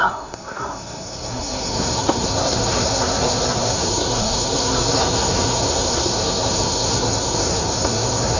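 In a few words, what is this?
hiss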